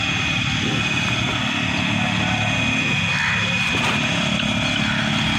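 Rural outdoor ambience: a steady low rumble under a thin, steady high-pitched whine, with two faint crow caws about three and four and a half seconds in.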